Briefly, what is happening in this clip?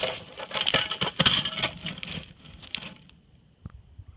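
Rusty metal fitting scraped, knocked and dropped onto railway ballast.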